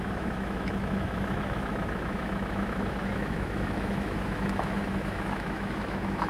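Engine running steadily: a constant low hum over an even rumble.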